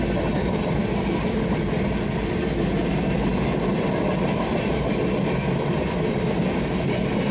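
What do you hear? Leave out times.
Freight cars rolling past at a steady speed: a continuous rumble and clatter of steel wheels on the rails.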